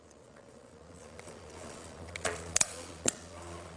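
Tape measure being pulled out and handled against the van's sheet metal: a few sharp clicks and taps from about two and a half seconds in and once more near the end, over a low steady rumble that grows slightly louder.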